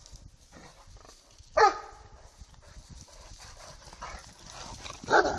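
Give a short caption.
Great Danes at play.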